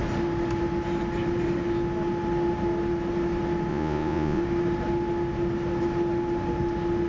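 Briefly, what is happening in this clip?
Boeing 787-9 GEnx turbofan engine heard from inside the cabin, spooling up.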